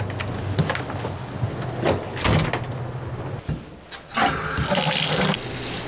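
A sharp knock about two seconds in. Then a shower is turned on at its chrome valve handle, and water sprays for under a second before cutting off abruptly.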